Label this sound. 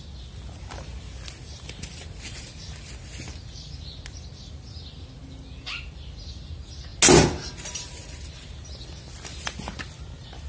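air rifle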